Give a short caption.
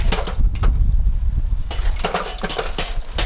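Lit charcoal poured from a metal chimney starter into a kettle barbecue, the lumps clattering and crackling as they tumble onto the grate in several bursts.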